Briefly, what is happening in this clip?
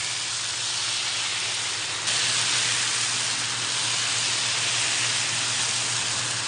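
Food sizzling in oil in a hot frying pan.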